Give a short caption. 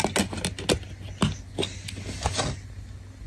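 A plastic CD jewel case being handled, with a series of sharp clicks and taps and some rustling.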